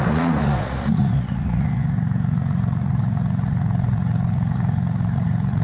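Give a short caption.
A Porsche 911 996 Turbo's twin-turbo flat-six, fitted with a new valved exhaust, idling with four quick throttle blips.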